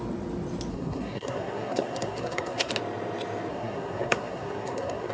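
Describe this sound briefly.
Knife slicing through a stick of butter and tapping the plastic cutting board: faint, scattered clicks and scrapes.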